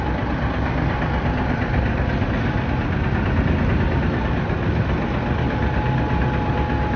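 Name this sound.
vehicle engine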